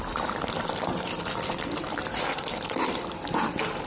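A pan of thick prawn curry simmering gently, with soft bubbling pops and plops as fresh coconut paste sits in it. A sharp click of the steel spoon against the pan comes about three seconds in.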